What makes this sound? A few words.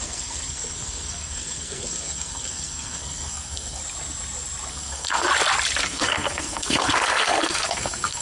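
wading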